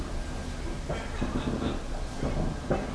Ladlands, London, UK - Guy Fawkes Balcony
Recorded with a pair of DPA 4060s and a Maratz PMD 661